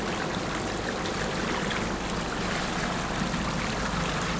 Bahnhofstraße, Bad Berka, Deutschland - Flight Over Stream - Binaural
*Binaural - Please wear headpones.
Flight over a stream in a small city in Germany called Bad Berka..
In the sound: Helicopter engine appearing in the left channel and disappearing in the right channel. Gentle splashes and laps of the stream serve as baseline of the soundscape.
A car engine passes by in the left channel.
Gear: LOM MikroUsi Pro built into binaural encoder and paired with ZOOM F4 Field Recorder.
Thüringen, Deutschland, 6 May 2021, 00:08